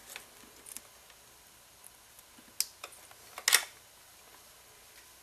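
Small clicks and handling noises of electrical wiring being worked by hand: LED light-strip leads and their plastic quick connectors being greased and plugged together. A handful of short clicks, the loudest cluster a little past two-thirds of the way through.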